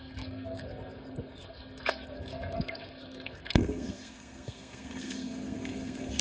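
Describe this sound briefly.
Water pouring and sloshing as raisins are washed by hand in a steel bowl.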